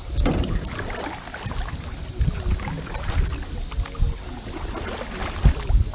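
Canoe paddles stroking through river water beside an aluminium canoe, with splashes and uneven low thumps, the loudest about five and a half seconds in.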